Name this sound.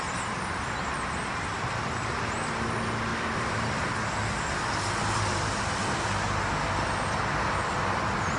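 car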